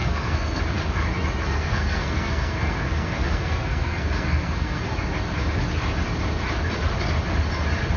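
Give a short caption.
Steady low rumble of a city bus on the move, its engine and road noise heard from inside the passenger cabin.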